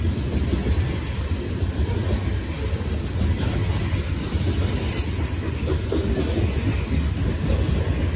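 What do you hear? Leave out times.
Loaded coal hopper cars of a freight train rolling past: a steady, deep running noise of steel wheels on the rails.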